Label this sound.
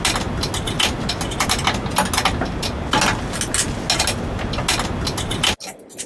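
barn door hardware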